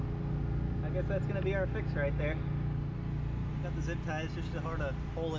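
An engine running steadily in a low, even drone, with people talking over it.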